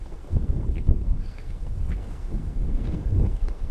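Wind buffeting the microphone in uneven gusts, a heavy low rumble, with faint splashes as a hand holds a small pike in the water to release it.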